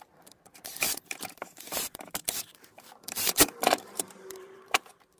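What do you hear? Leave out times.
Irregular clicks, taps and scrapes of small metal and plastic parts and hand tools being handled as a cordless finish nailer is reassembled, with a few louder knocks.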